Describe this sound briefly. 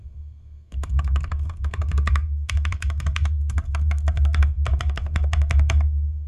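Mechanical keyboard with Akko Ocean Blue switches and Izakaya keycaps, typed on in fast, steady runs of key clacks broken by short pauses.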